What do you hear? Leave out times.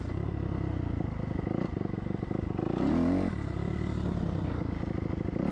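Kawasaki KX250F four-stroke single-cylinder dirt bike engine running under way off-road.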